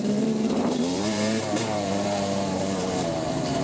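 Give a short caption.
Motocross bike engine running hard, its pitch rising and falling again and again as it revs up and drops back.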